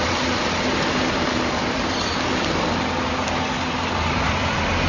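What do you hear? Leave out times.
Low engine hum of road traffic, with a steady outdoor hiss.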